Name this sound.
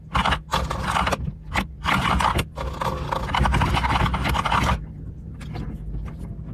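keyboard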